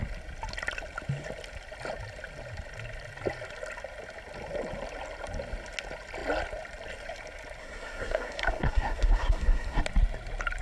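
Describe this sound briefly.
Water moving around an underwater camera.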